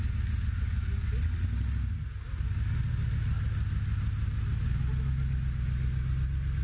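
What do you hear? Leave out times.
Engine of a lifted Jeep 4x4 on mud tyres running under load as it crawls through deep mud, a low rumble with the revs stepping up and down.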